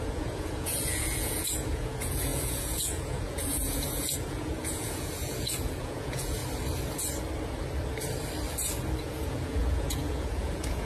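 Butane refill can pressed onto an inverted torch lighter's fill valve in short pulses: a faint hiss of gas entering for about a second each time, ending in a small click as the can is let up. It repeats about seven times, roughly every second and a half.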